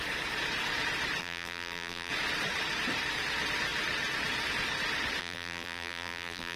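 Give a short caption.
Band sawmill running steadily with the blade spinning free between cuts: a constant mechanical hum topped by a high whine.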